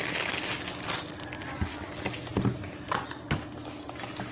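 Small cardboard product boxes being handled: rustling and sliding for about the first second, then several sharp knocks as a box is set down and tapped against the tabletop.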